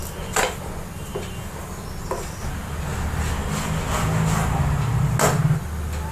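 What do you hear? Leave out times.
Wooden spatula knocking and rubbing against a flat griddle pan (tawa) while a puffing kuboos flatbread is pressed and turned.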